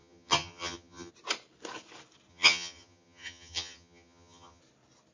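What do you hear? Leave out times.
Small paperboard box being opened by hand: a flap lifted and the cardboard inner holder slid out, giving a string of short scrapes and rustles.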